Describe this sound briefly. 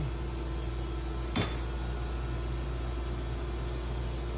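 Steady low background hum.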